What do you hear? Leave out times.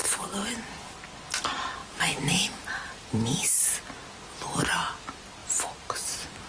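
A woman whispering close to the microphone, in short phrases with pauses.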